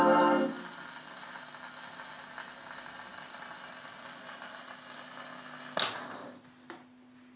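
A 78 rpm shellac record on a valve radiogram finishes a dance-band fox-trot, the last chord stopping about half a second in. The needle then runs on in the run-out groove with steady surface hiss and crackle over a low hum from the radiogram. A sharp click about five and a half seconds in, and a smaller one a second later, after which the hiss drops away.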